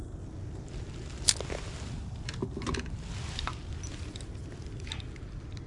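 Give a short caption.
Steady low wind rumble on the microphone, with scattered light clicks and taps from a spinning rod and reel being cast and reeled.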